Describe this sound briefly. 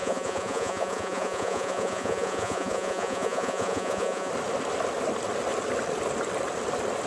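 River stream flowing and trickling in a steady, unbroken rush of water.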